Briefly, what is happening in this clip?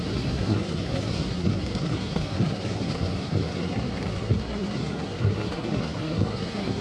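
Heavy rain drumming on a moving car's roof and windscreen, heard from inside the cabin over the low rumble of the car on a wet road.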